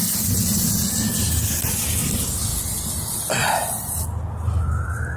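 Small smoke firework burning on pavement: its fuse hisses steadily with a sharp pop about two seconds in, then gives a louder rush of hiss about three and a half seconds in as it starts pouring smoke. A siren starts to rise near the end.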